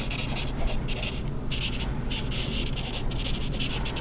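Stampin' Blends alcohol marker scribbling across vellum: a series of short scratchy strokes of the felt nib, about two a second, with brief pauses between them.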